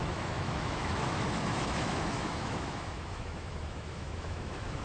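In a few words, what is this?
ocean waves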